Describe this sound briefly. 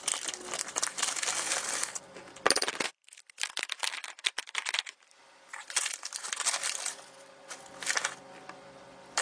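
Measuring cups and spoons clinking and tapping against a glass mixing bowl while flour and baking powder are scooped in.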